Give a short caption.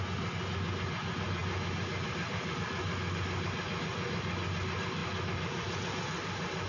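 Sawmill band saw machinery running steadily while the log is handled rather than cut.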